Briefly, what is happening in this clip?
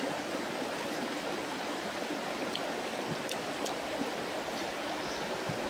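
Steady rush of a flowing stream, with a few sharp clicks scattered through it.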